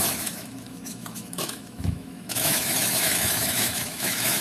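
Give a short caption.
Thin plastic bag crinkling and rustling in uneven stretches, with small clicks and knocks, as small oranges are handled in and out of it.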